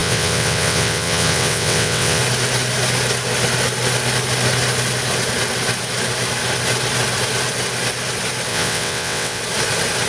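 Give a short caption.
Stripe Hog line-removal truck at work: its engine and high-pressure pump run steadily under a loud, even hiss from the water-jet head and its vacuum hoses as it strips road paint.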